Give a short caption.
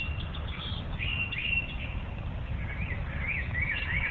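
Songbird singing.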